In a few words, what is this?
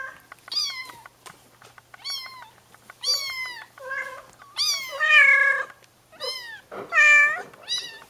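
kitten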